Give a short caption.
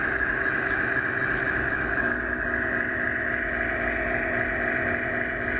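1/16-scale Tamiya RC Jagdpanther tank driving, a steady mechanical whine that steps up and down in pitch several times as it changes speed.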